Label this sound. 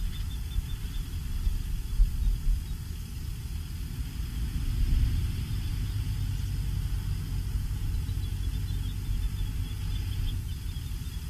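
rumble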